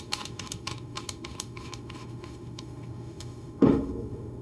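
Light, rapid clicking, about five a second, as the air cap retaining collar of a spray gun is screwed down by hand; it fades out under two seconds in. A single sharp knock with a short ring comes near the end.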